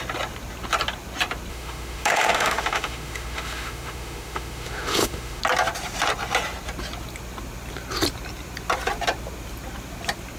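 A person slurping and chewing hot-pot broth, spooned from an aluminium foil tray, in scattered short bursts with the longest slurp about two and a half seconds in. Light scrapes and clinks of the spoon against the foil come in between.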